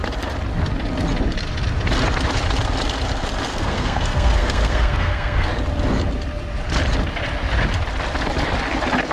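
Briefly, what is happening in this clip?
Wind buffeting the microphone in a deep, steady rumble, over a constant rattle and clatter of small knocks from a mountain bike riding rough ground.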